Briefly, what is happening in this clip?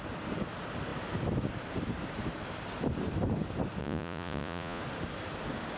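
Wind buffeting the microphone over the steady noise of city traffic on the street far below.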